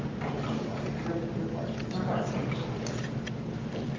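Indistinct, low conversation among several people around a meeting table, over a steady low hum, with a few light clicks.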